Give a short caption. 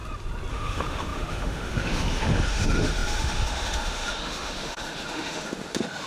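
Axial SCX10 radio-controlled crawler's electric motor and gears whining as it climbs through ivy and dead leaves, with rustling and sharp clicks of twigs under its tyres.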